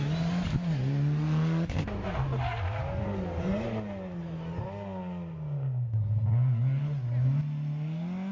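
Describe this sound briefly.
Rally cars driven hard through tight bends one after another, among them a Citroën Saxo and a Mitsubishi Lancer Evolution X. The engines rev up and down with gear changes, with tyre noise, and the sound changes abruptly several times from one car to the next.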